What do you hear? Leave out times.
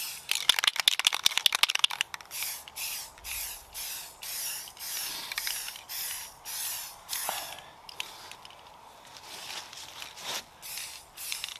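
Aerosol spray paint can spraying a base coat in quick short bursts, repeated steadily.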